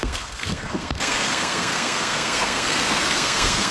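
Kayak paddle strokes splashing in moving water, then from about a second in a steady loud rush of whitewater as the kayak runs a rapid, with water breaking over the bow.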